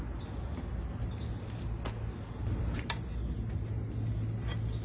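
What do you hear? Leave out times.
Metal tongs and a spatula clicking, clinking and scraping while handling food on a cutting board, in scattered sharp clicks with a couple of short scraping runs. A steady high cricket drone runs behind.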